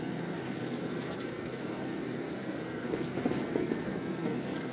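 Steady running noise heard inside a moving road vehicle: engine and tyre rumble with a few faint clicks and rattles.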